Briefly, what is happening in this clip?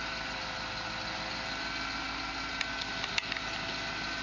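Detroit 8.2L V8 diesel engine of a 1989 GMC TopKick truck idling steadily.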